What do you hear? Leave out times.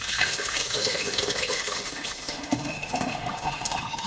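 Boiling water being poured in a steady stream into a glass jug to make vegetable stock, with a faint tone that rises as the jug fills.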